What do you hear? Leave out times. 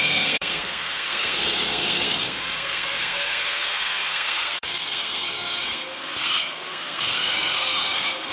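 Hand-held electric grinder working on metal: a loud, steady abrasive hiss over the motor's tone, with a few brief breaks in contact.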